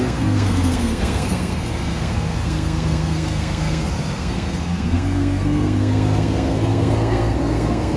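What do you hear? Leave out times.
Alexander Dennis Enviro200 single-deck bus's engine and drivetrain, heard from inside the passenger cabin while moving.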